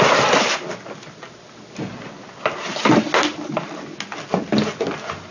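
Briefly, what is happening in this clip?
A cardboard figure box being opened and its clear plastic blister tray slid out and handled: scattered taps and knocks.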